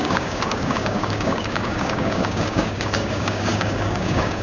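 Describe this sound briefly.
Horse hooves clip-clopping on a paved street, many irregular hoof strikes, over a steady low hum.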